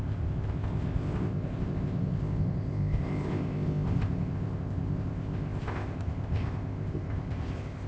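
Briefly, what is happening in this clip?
Inside a moving San Francisco Muni bus: its drivetrain runs with a low rumble and road noise.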